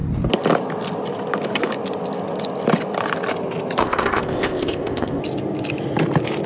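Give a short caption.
Plastic bags crinkling and small hard accessories clicking and clattering as they are gathered up and dropped into a cardboard box.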